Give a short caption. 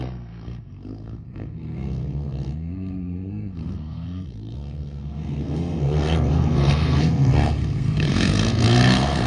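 Dirt bike engine revving and easing off as it is ridden hard around a motocross track, its pitch climbing and dropping with the throttle.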